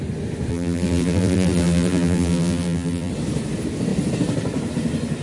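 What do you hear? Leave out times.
Trenitalia Vivalto double-deck regional train pulling in along the platform, its wheels rumbling loudly on the rails.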